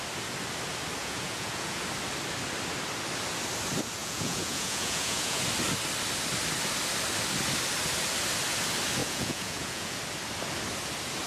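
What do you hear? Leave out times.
Wahclella Falls on Tanner Creek: a loud, steady rush of falling and tumbling water.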